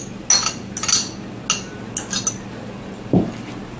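Cutlery stirring a salad in a plastic bowl: a run of short, sharp clinks and scrapes about every half second, then a single duller knock a little after three seconds in.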